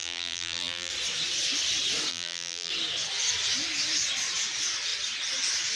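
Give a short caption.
A large flock of budgerigars chattering and chirping without a break, many birds calling over one another.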